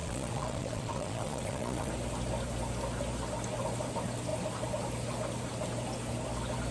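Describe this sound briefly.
Water from an aquarium filter pouring and trickling steadily into the tank, over a low steady hum.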